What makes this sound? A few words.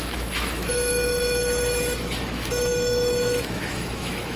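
e-collar remote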